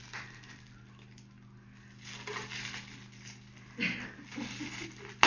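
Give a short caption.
Shiny red foil gift wrap crinkling and tearing as it is pulled open by hand, in scattered bursts.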